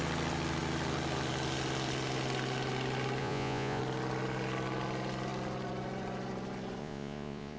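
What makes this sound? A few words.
airplane engine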